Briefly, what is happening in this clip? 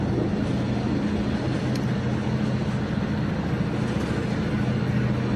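Tank engine running with a steady low drone as the tank moves forward.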